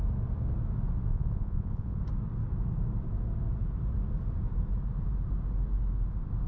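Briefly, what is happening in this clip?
Inside the cabin of a 2023 Citroën C5 Aircross cruising at about 100 km/h: a steady low rumble of tyre, road and wind noise with a faint drone from its 1.2-litre three-cylinder petrol engine.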